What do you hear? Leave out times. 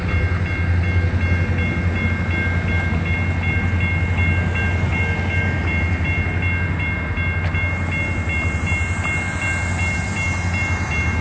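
Railroad grade-crossing bell ringing steadily over the low hum of an approaching diesel freight locomotive.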